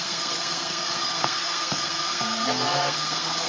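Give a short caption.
Homemade 3D printer's stepper motors whining steadily as it prints, with rising and falling pitch glides a few times as the axes speed up and slow down, and a few sharp ticks.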